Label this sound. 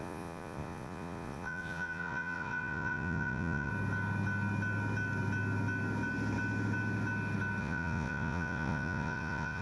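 steam whistle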